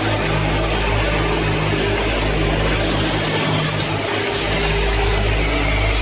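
Automatic breathing-filter assembly machine running: a steady low machine hum under a continuous hiss, with a brighter hiss coming in about halfway through and again near the end.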